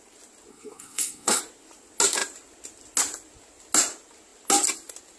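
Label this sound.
machete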